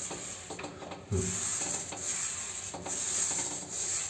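Paint roller loaded with matte ceiling paint rolling across a ceiling, giving a steady rubbing noise, with one brief low sound about a second in.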